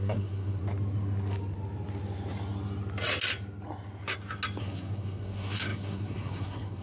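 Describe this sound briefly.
Pickup truck engine running with a steady low hum, broken by several sharp knocks and clunks.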